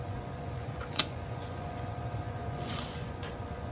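One sharp click about a second in, from a pen and acrylic ruler being handled on paper, over a faint steady hum.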